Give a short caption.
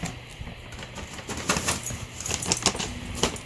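A husky-type dog moving about right at the microphone: irregular clusters of metallic jingling, like collar tags, and fur and paw scuffs, with quieter gaps between.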